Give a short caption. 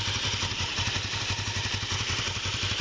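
Kawasaki Ninja 500R's parallel-twin engine idling steadily, a fast, even low pulse.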